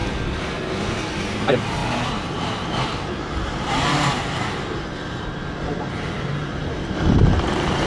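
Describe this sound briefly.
Steady outdoor background noise beside a parking lot.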